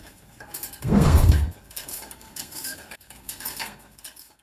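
A glass knocks on a wooden cutting board, a louder low thud follows about a second later, then a wire whisk scrapes and clinks against a stainless-steel saucepan in quick strokes, stopping shortly before the end.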